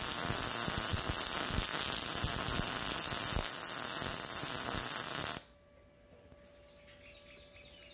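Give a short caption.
MIG welding arc from an Arccaptain MIG200 at 170 amps with 0.9 wire and mixed shielding gas, running a bead on 3/16 steel: a steady, even crackle.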